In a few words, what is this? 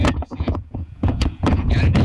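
microphone noise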